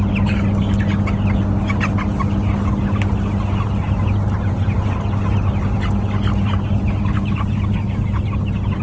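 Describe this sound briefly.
A large flock of broiler chickens clucking and calling continuously, many short calls overlapping, over a steady low hum.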